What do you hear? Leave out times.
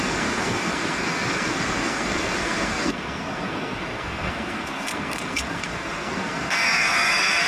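Rushing river water across a series of cut-together clips.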